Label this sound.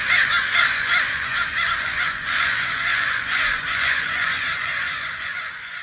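bird flock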